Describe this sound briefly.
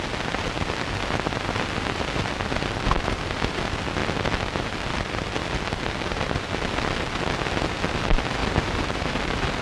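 Steady hiss with five sharp clicks scattered through it: the empty soundtrack of a silent newsreel transfer, carrying only film and transfer noise.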